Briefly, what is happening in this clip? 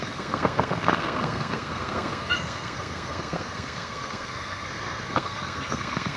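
Steady road and traffic noise heard while riding on a motorcycle.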